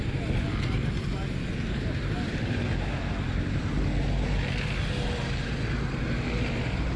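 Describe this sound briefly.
Busy road traffic: vehicle engines rumbling past, swelling and fading.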